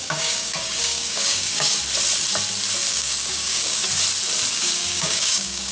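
Black beans and corn sizzling in an oiled stainless steel skillet while a spatula stirs them, with frequent light clicks and scrapes of the spatula against the pan.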